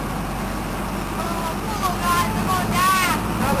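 A boat's engine runs with a steady low rumble under children's excited voices; one voice rises loudest about three seconds in.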